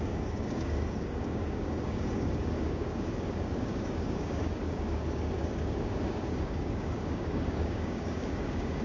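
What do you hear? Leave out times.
Steady engine drone and tyre noise heard inside the cab of a 22-foot motorhome cruising on an interstate highway.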